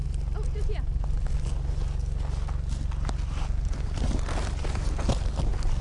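Footsteps and brush rustling in low scrub, with many short crackles, over a steady low hum.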